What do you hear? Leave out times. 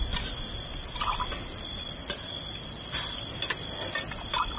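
Crickets chirping steadily, with a few sharp clinks of glasses, dishes and cutlery at a meal table.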